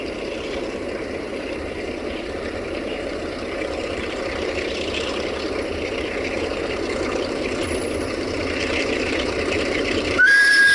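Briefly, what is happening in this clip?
An approaching diesel train grows steadily louder and sounds its horn.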